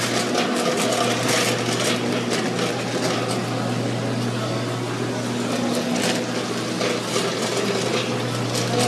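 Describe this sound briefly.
Shopping cart rattling with irregular clicks and knocks as it is pushed along, over a steady low hum.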